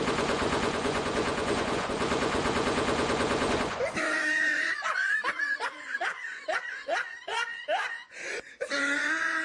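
Recorded automatic gunfire played loud through a loudspeaker: a rapid unbroken rattle of shots that stops sharply about four seconds in. It is followed by short, high-pitched bursts of laughing.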